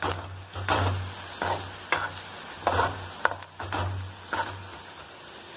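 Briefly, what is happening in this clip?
Chopped onions and green chillies sizzling in hot oil in an aluminium kadai.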